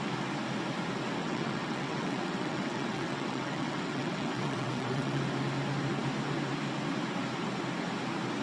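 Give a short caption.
Steady, even hiss of room noise with a faint low hum under it, and no distinct events.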